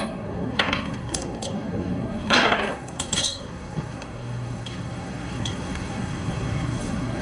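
Metal handling sounds from an airsoft Uzi's CO2 magazine as its spent cartridge is unscrewed and changed: a hex key and metal parts clinking and scraping in several short bursts, the last one near the end.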